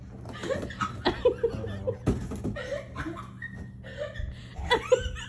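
A person laughing off-camera in short bursts of chuckles, strongest about a second in and again near the end.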